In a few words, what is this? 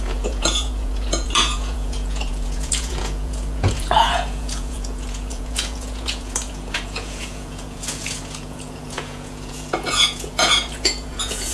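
cutlery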